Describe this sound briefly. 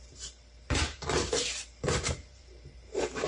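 Kitchen knife sawing through raw New York striploin steak on a plastic cutting mat over a wooden board, with soft scraping strokes and a few sharp knocks against the board.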